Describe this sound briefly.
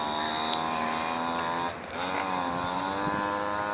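Small two-stroke engine of a gas-powered Go-Ped scooter running at high revs with a buzzing whine. It comes in four runs, each climbing gradually in pitch, with brief dips where the throttle eases between them.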